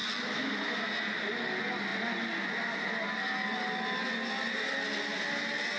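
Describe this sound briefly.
Historic Formula One racing car engines running out of sight around the Monaco street circuit: a steady mix of engine notes whose pitch drifts slowly up and down.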